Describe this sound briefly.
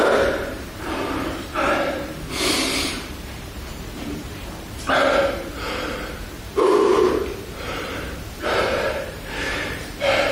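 A man breathing hard and gasping, catching his breath after a set of burpees.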